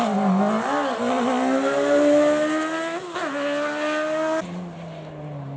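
Race car engine wavering briefly out of a hairpin, then accelerating hard with its pitch climbing steadily, a quick upshift about three seconds in, and a further climb. A little after four and a half seconds the sound cuts abruptly to a lower, quieter engine note of another car.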